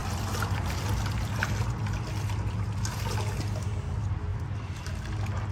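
Water trickling and dripping as a wet rag is wrung out, over a steady low hum.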